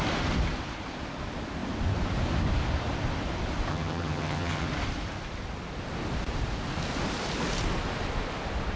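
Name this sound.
sea waves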